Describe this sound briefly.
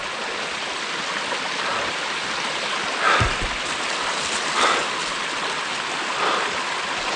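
Steady rushing of a rain-swollen mountain brook running down over a bare rock slab.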